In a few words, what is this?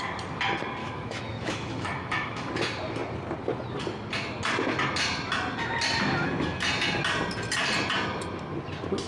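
metal clanking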